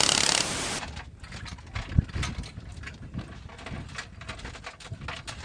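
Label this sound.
helicopter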